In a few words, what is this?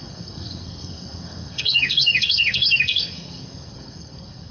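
songbird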